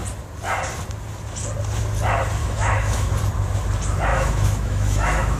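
Stone marten caught in a wire live trap, giving short harsh cries, five in the space of a few seconds.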